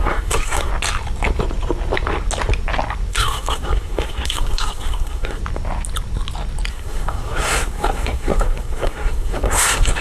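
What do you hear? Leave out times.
A person chewing mouthfuls of stir-fried rice vermicelli with fried tofu close to a clip-on microphone, with frequent irregular crunches and clicks.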